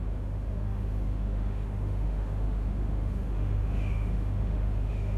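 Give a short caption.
A low, steady mechanical rumble that grows gradually louder.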